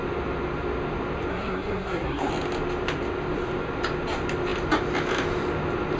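Steady room hum with a few light clicks and knocks as a stretched canvas is handled and set on a wooden easel, the sharpest knock about four and a half seconds in.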